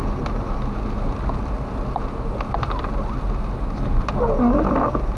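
Car driving on a wet road in the rain, heard from inside the cabin: a steady low road and engine rumble with scattered sharp ticks of raindrops on the windscreen. A brief rubbing sound comes about four and a half seconds in.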